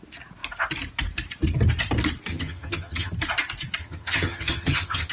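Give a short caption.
A dog's claws clicking and scrabbling on a tiled floor as it moves and lunges around a cat. The clicks come in quick, irregular clusters.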